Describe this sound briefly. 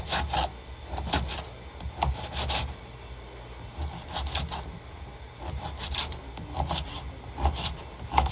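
Knife cutting through carne seca (dried salted beef) in repeated, uneven rubbing strokes.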